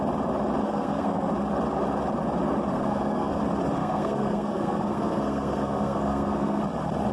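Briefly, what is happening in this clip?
Helicopter in flight.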